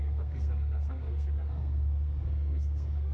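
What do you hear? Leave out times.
Steady low drone of a passenger boat's engine heard from inside the cabin, with other passengers talking in the background.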